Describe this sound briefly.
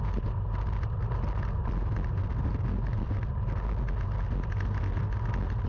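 Steady wind rumble on the microphone of a camera riding on a racing bicycle, with a thin steady tone and scattered small clicks over it.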